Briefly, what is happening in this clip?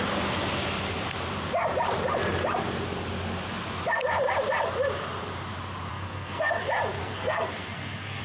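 A dog barking in four short bouts of a few quick barks each, over a steady low hum.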